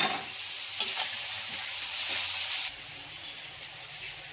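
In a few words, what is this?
frying onions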